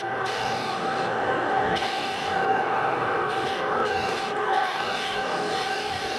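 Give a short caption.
Small Chinese combination mill-lathe running with a steady whine while a lathe tool takes facing cuts across a spinning metal back plate, the cutting hiss breaking off and starting again many times.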